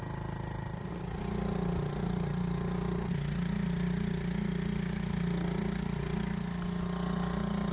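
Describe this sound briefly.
Honda BF2.3 single-cylinder four-stroke outboard motor running with a steady engine note.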